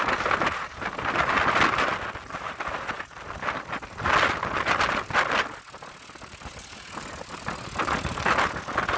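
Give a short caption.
John Deere 3350 tractor's diesel engine running as the tractor drives slowly across gravel, with wind gusting on the microphone.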